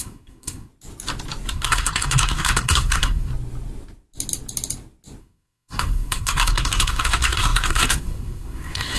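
Fast typing on a computer keyboard in two runs of a few seconds each, with a few separate clicks before and between them.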